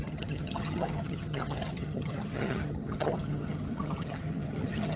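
Water sounds at a kayak as a small hooked fish is reeled up to the surface: small splashes and drips with a few brief rising plops, light clicks scattered through, and a steady low hum underneath.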